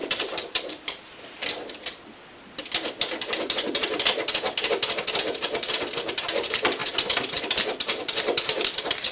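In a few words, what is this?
dog claws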